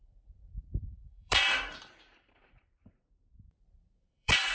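Two 300-grain 338 Lapua Magnum bullets striking a steel plate target, about three seconds apart. Each hit is a sharp, loud crack followed by the plate ringing for about half a second.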